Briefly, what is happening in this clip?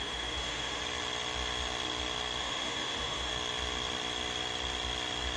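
Mini 12-volt electric tyre inflator (cigarette-lighter-plug air compressor) running steadily with a buzzing mechanical hum as it pumps up a motorcycle tyre.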